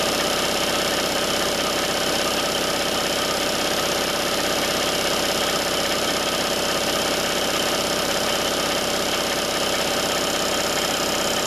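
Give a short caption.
1993 Craftsman 30-gallon, 5 HP, 240 V oil-lubricated air compressor running steadily while pumping up its tank.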